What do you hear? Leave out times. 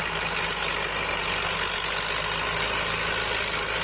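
Massey Ferguson tractor's diesel engine running steadily under heavy load as it pushes a loaded trailer.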